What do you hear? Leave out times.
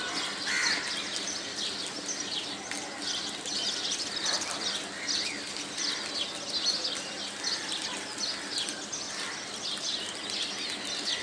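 Many birds chirping without a break, a dense chatter of short high chirps with a few longer calls among them, over a faint steady low hum.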